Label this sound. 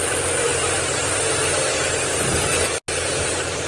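engine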